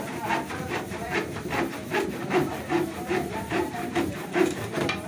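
Handsaw cutting through a wooden strip in steady back-and-forth strokes, about three a second, that stop at the very end.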